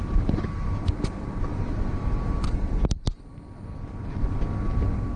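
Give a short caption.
Handling noise from an action camera being picked up and moved by hand.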